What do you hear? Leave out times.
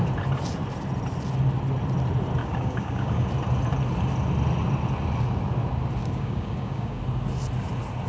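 City traffic heard from inside a car: a steady low engine and road rumble, with horn toots from the surrounding traffic.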